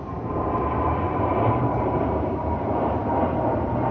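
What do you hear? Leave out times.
A passing vehicle heard from a distance.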